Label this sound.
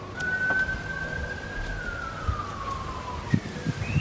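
siren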